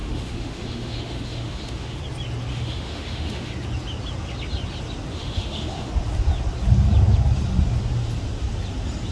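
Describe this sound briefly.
Hens clucking softly as they forage.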